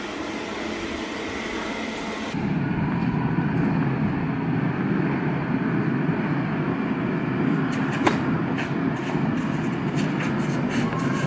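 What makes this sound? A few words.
ambient rumble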